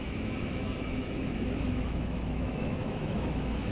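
Motorcycle engines idling steadily.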